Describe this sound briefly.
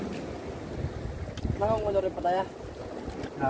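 Wind buffeting the microphone over open sea, with water washing around a small outrigger boat. There are low knocks and rustling as a nylon gill net is hauled over the side and picked by hand.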